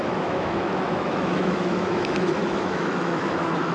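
City street traffic heard from a moving bicycle: a steady rush of vehicle noise with a low engine hum that swells slightly about two seconds in, and a few faint ticks around the same moment.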